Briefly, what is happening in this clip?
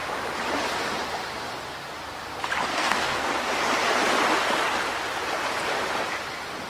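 Ocean surf: waves washing in.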